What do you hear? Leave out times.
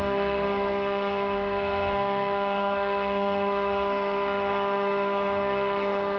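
HSD ES 721 M electro-spindle running at constant speed on a test bench after repair: a steady motor whine on one unchanging pitch with many overtones.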